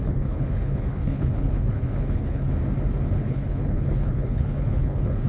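Steady low road and engine noise inside a car's cabin while driving at highway speed.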